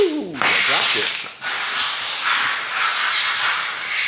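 A loud, steady hiss that drops out briefly about half a second in and again around a second and a half, then cuts off abruptly at the end. A short pitched sound falling in pitch comes at the very start.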